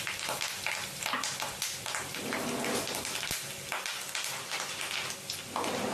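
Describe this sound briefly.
Curry leaves and panch phoron spluttering in hot oil in an iron kadai.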